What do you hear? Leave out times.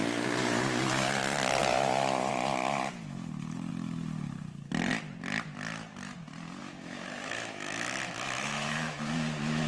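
Polaris ATV engine revving up and down over and over as the quad accelerates and slows on loose sand.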